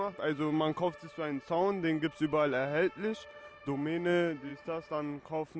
Schwedenstrasse, Wedding Berlin
Man describing how to plant a flower garden around a street tree.
Berlin, Germany